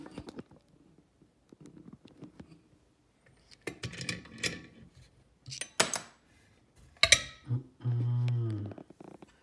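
Metal clicks and clinks as a Kwikset SmartKey lock cylinder is handled, the pick is pulled from its keyway and the cylinder is freed from a lock vise. There is a sharp knock about seven seconds in, the loudest of them, and a brief low pitched sound just after it.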